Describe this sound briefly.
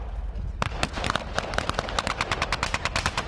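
Sustained battle gunfire from WW2 reenactors' rifles and machine guns firing blanks: rapid, overlapping shots.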